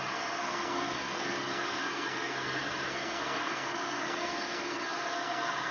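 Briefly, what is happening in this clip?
Hoover Elite 350 upright vacuum cleaner, fitted with a higher-performance 7-amp motor, running steadily as its red-bristle brush roll is pushed back and forth over carpet.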